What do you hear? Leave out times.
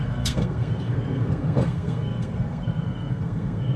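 A steady low rumble with scattered sharp metallic clicks as nuts are fitted to the bolts joining a cast iron grill's firebowl and base.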